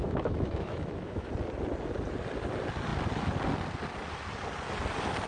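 Wind rushing and buffeting over a phone's microphone in a moving car, with road noise underneath. It cuts off suddenly near the end.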